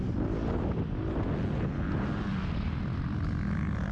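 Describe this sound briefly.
Dirt bike engine being ridden hard, its pitch climbing and dropping again and again as the rider opens the throttle, shifts and rolls off, over a constant rough rumble.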